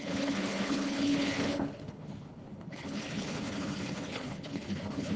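Industrial lockstitch sewing machine running as it stitches elastic onto a skirt, in two runs with a pause of about a second near one and a half seconds in.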